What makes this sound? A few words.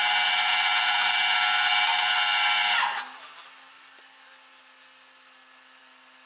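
tow truck winch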